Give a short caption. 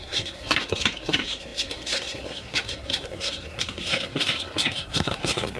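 Wooden masher pounding and churning boiled saag greens inside a clay handi.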